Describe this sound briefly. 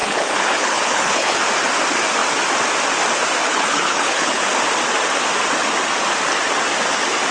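Mountain stream rushing and splashing over rock slabs in small cascades, a loud, steady rush of water.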